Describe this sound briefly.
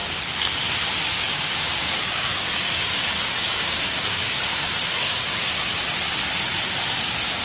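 Steady outdoor ambience: an even, high-pitched hiss that holds unchanged throughout.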